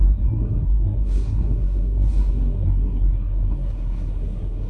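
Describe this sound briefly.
A car driving.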